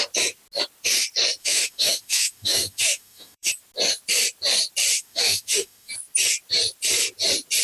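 Bhastrika (bellows breath) through the left nostril alone, the right nostril held shut with the thumb: a rapid, even run of short, forceful nasal inhales and exhales, about three a second, faint.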